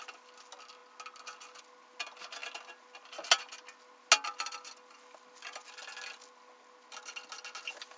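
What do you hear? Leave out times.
Irregular small clicks, taps and scrapes of hands handling and fitting parts on a painted sheet-metal welder case.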